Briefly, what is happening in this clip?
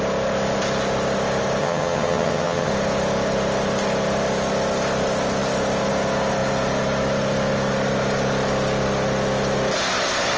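Towable wood chipper running loudly at working speed as a tree trunk and branches are fed through it, a steady engine drone with the whine of the cutter.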